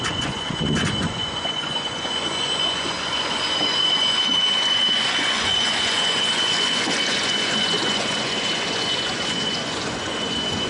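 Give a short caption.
The small electric drive motor of a radio-controlled model crab scrape boat whines at one steady high pitch as the boat runs across the water.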